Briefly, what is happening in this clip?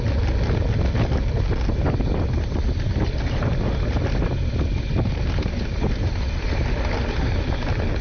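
Wind buffeting the microphone and the tyres of a YT Jeffsy 29 full-suspension mountain bike rolling fast over a dry, hard-packed dirt trail, with a continual clatter from the bike over small bumps.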